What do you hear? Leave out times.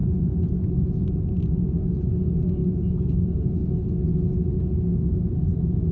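Steady engine and air-system rumble of a jet airliner at idle on the ground, heard from inside the cabin, with a constant low hum that neither rises nor falls.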